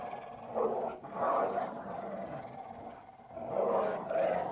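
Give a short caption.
Dogs play-growling as they tug against each other on a plastic traffic cone. The growling rises and falls almost without a break, with a few sudden louder sounds.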